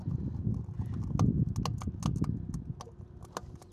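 Irregular clicks and scrapes of a small metal-tipped tool probing inside an open Rain Bird 100-HV sprinkler valve body, prying at a rock lodged in it. The rock is the owner's suspect for why the valve won't shut off.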